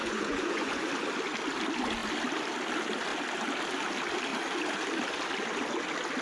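Creek water running steadily through a freshly cut muddy channel, a continuous rushing trickle over mud, logs and debris as dammed-up water drains away.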